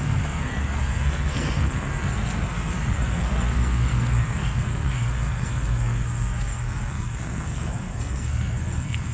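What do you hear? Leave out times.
A steady high-pitched insect chorus over a low hum, with the rustle and knocks of grass brushing against the phone as it moves.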